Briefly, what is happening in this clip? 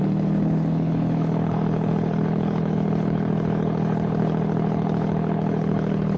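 Old diesel generator engine cold-starting.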